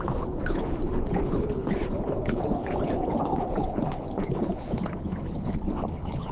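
Horses drinking water from a trough, with scattered small clicks and knocks throughout.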